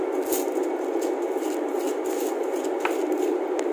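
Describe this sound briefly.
Hand-eating of cooked crab: the shell and legs are pulled and cracked apart, giving scattered sharp clicks and crackles, along with wet squishing and chewing. A steady background hiss runs underneath.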